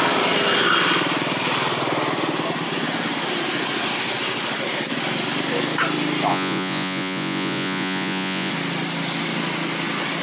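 A steady low engine drone, with three short sharp clicks a little past the middle.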